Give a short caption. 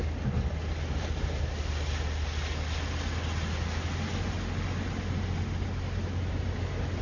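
Vehicle engine drone and tyre noise heard from inside the cab while driving through a shallow, rocky creek, with water washing under the wheels.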